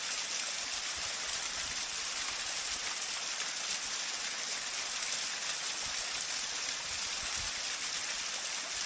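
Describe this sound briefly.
Waterfall: water dropping about 72 m over three tiers, a steady, even rush with uneven low rumbles underneath.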